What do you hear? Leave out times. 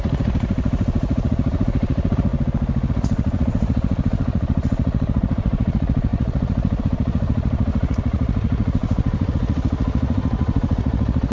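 Motorcycle engine running steadily at low trail speed on a dirt forest track, with a few light clicks and crackles from twigs and stones under the tyres.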